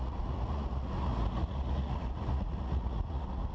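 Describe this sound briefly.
BMW F10 5 Series sedan driven at speed on a race circuit, heard from inside the cabin: steady engine, tyre and wind noise.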